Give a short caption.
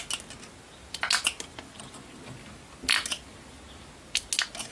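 Small steel parts of a Fichtel & Sachs Torpedo mod29 three-speed hub clicking and clinking as they are handled and fitted onto the axle by hand.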